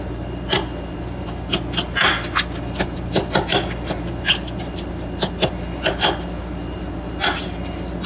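Metal fork whisking beaten eggs in a ceramic bowl, its tines clinking sharply against the bowl at irregular intervals, about two clinks a second.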